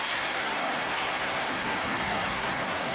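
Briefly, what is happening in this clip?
Steady hiss of traffic on a wet city street in falling snow.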